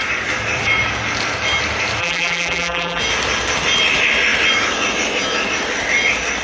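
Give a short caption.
Model freight train running on its layout track: a steady rolling rumble with the clacking of wheels over the rail joints.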